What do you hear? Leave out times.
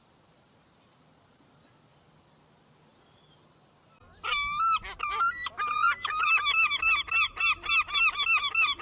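Toucan calling.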